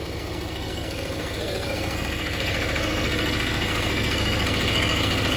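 Resort shuttle golf cart's engine running as the cart pulls up, a steady low drone that grows louder as it comes close.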